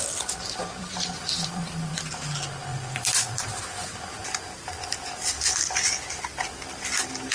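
Stiff cardstock greeting cards being handled and opened by hand: soft paper rustles with several sharp clicks, the loudest a quick pair a little before the middle.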